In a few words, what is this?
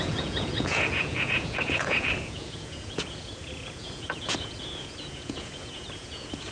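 birds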